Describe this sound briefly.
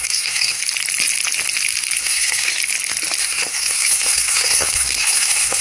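Chorizo slices frying in oil in a Trangia frying pan: a steady sizzling hiss.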